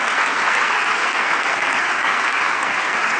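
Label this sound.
applause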